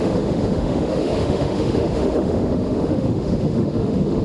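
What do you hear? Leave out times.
Steady wind rush over a helmet-mounted camera's microphone on a moving motorcycle, a continuous low noise with no breaks.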